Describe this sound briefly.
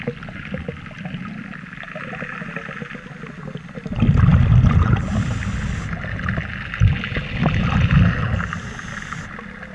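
Scuba regulator breathing heard underwater.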